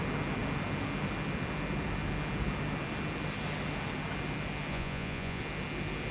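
Steady low rumble and hiss with a faint hum, with no distinct events.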